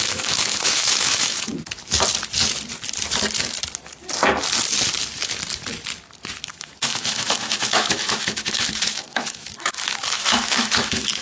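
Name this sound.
packaging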